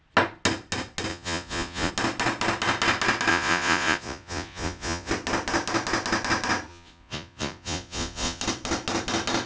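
Hammer rapidly striking glued wooden dowels to drive them down into their holes in a wooden board, about five blows a second, with a brief pause about six and a half seconds in.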